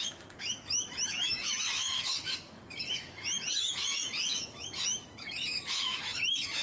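A feeding flock of rainbow lorikeets screeching and chattering, many calls overlapping, with a brief lull about two and a half seconds in.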